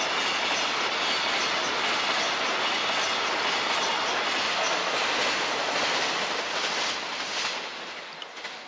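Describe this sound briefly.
A container freight train hauled by a JR Freight EF210 electric locomotive passes at speed.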